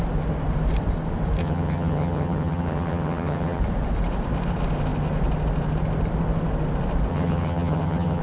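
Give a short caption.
1997 Chevy Blazer's 4.3-litre V6 and road noise heard from inside the cab as the truck drives.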